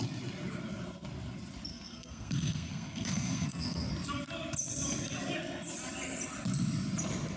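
Futsal ball being kicked and thudding on a sports-hall floor during play, several sharp hits with the loudest a little under two and a half seconds in and again near the end, echoing in the large hall.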